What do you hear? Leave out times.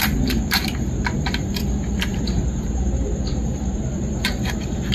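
Scattered light clicks and taps in small clusters from a small die-cast model car being handled, over a steady low hum.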